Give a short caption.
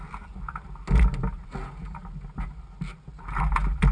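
Laser 4000 dinghy afloat in shallow water while the crew move about it: sharp knocks and rattles from the deck and rigging.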